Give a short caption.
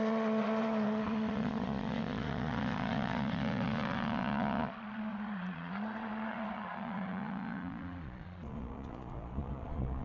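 Škoda 130 LR racing car's four-cylinder engine running hard around the circuit, swelling louder and fading as it passes.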